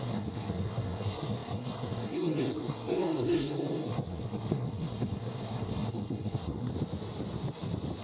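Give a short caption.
A train running, with a continuous rumble heard from inside the moving carriage.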